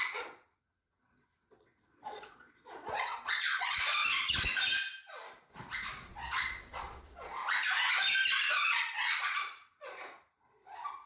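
Cuban Amazon parrots squawking: harsh, loud screeching calls in long bouts of a few seconds each, broken by short pauses, then a few short squawks near the end.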